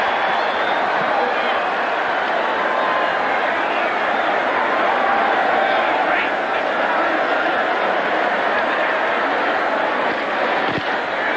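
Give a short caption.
Steady din of a large stadium crowd, a dense mass of many voices with no single one standing out.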